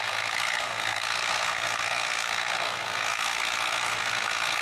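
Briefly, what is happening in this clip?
Antique farm tractor engine running steadily under load as it pulls a weight-transfer sled.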